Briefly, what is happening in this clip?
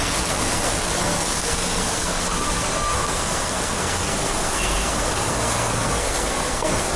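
Meat sizzling on a hot griddle plate over a grill.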